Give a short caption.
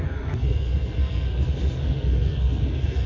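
Passenger train running on desert track, heard from inside the carriage: a steady low rumble of wheels on rails.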